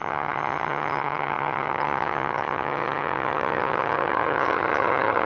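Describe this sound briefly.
Steady rushing vehicle noise, growing slowly louder.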